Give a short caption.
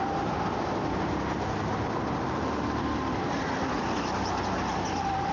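Go-kart engine running hard, its pitch rising as it revs up and falling as it comes off the throttle, several times over.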